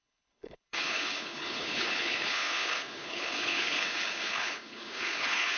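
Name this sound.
bench polisher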